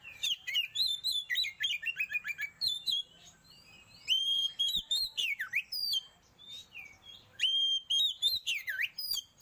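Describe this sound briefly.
Oriental magpie-robin singing vigorously.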